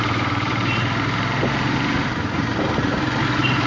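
Royal Enfield Himalayan's single-cylinder engine running steadily under way, over a steady rushing noise.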